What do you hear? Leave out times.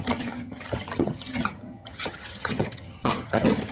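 Spoon knocking and scraping against a bowl while a milky drink mixture is stirred.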